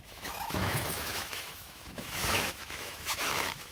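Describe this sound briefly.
Plastic wrap and foam packing sheets rustling and crinkling in uneven bursts as they are pulled and handled.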